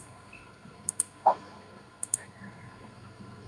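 Computer mouse clicking: three quick pairs of sharp clicks, about a second apart.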